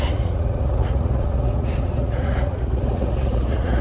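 Bajaj Dominar 400 single-cylinder motorcycle engine running steadily at low speed on a rough, wet, stony track, with a few brief crunches from the tyres.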